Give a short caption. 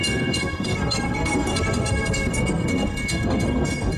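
Diesel locomotive air horn sounding four long blasts for a grade crossing, over a steady fast ringing. Heavy wind on the microphone adds a low rumble, stronger later on.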